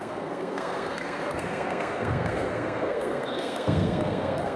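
Table tennis rally: the ball clicking off bats and table, heard over the steady din of other games and voices in a large sports hall, with two dull low thumps about two and four seconds in.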